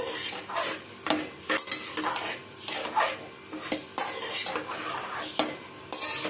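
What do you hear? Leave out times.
A spoon scraping and clinking against a metal pan in quick irregular strokes as okra, yogurt and spices are stirred together.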